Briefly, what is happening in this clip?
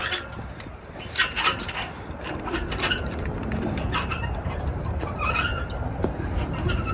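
Wind rumbling on the microphone, with scattered clicks and rattles from a playground bucket swing's chains as it sways.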